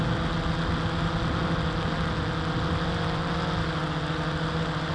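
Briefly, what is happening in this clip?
Quadcopter drone's electric motors and propellers heard from its own onboard camera in flight: a steady buzzing hum whose pitch wavers slightly as it manoeuvres.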